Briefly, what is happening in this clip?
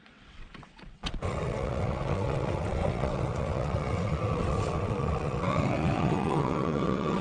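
Lincoln Electric Inferno propane roofing torch burning steadily as it heats and shrinks plastic wrap film.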